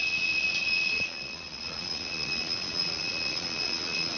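Steady high-pitched whine over a low rumble from a parked airliner and ramp equipment at the gate, heard from the jet bridge. About a second in, the whine fades and the noise turns duller and quieter.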